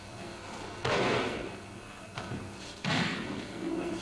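An aikido partner being thrown onto training mats: two loud slaps of the body landing on the mat, about two seconds apart, the first the louder, each with a short echo.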